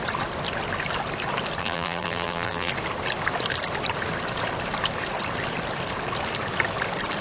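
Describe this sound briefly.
Steady running water, like a flowing stream: an even rushing and trickling with no breaks or rhythm.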